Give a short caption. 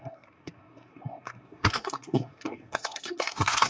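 Foil wrapper of a 2013 Bowman Chrome jumbo card pack being handled and torn open: a few light clicks.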